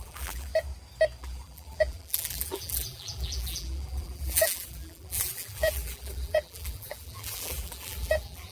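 Metal detector giving short beeps at irregular intervals over a buried target, over a low rumble and a few brief knocks.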